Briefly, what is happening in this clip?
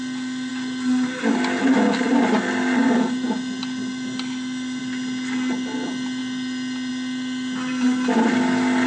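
A jeweller's CNC engraving machine runs its spindle at a steady pitch while its pointed cutter cuts into a flat metal plate. The cutting noise grows louder and quieter in turns as the tool moves.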